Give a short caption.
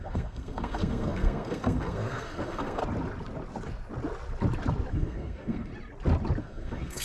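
Wind buffeting the microphone over the sound of sea water around a small fishing boat.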